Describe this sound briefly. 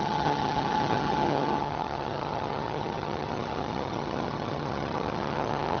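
Small go-kart engine running hard at racing speed. Its pitch falls off and climbs back several times as the kart lifts for corners and accelerates out.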